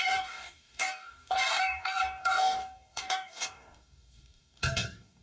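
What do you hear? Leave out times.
Hash potatoes sizzling in a cast iron skillet while a metal spatula stirs and scrapes them.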